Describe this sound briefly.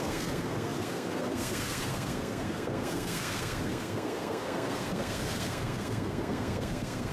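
Wind buffeting the microphone over rushing, splashing seawater along a small moving boat.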